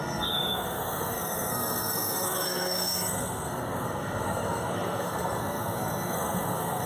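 Small electric motor and propeller of a radio-controlled kite-wing plane whining as it flies past, growing louder to a peak about two and a half seconds in and then fading, over a steady background hiss.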